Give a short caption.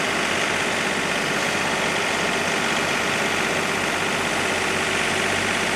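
Diesel engine of a John Deere compact tractor running steadily as its grapple moves logs, with a couple of short knocks along the way.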